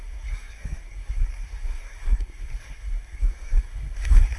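Low, uneven rumble of wind and handling noise on a body-worn GoPro as its wearer walks down a dirt trail, with a few sharp knocks about four seconds in.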